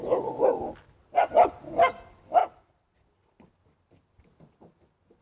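A group of street dogs in a scuffle: about a second of dense, overlapping dog noise, then four short, loud barks in quick succession between about one and a half and two and a half seconds in, after which only faint scattered ticks remain.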